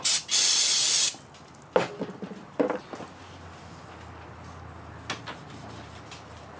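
A burst of aerosol spray lasting about a second, cleaner sprayed onto a lawn tractor's bare front axle spindle. It is followed by a couple of knocks and a rag rubbing as the shaft is wiped down.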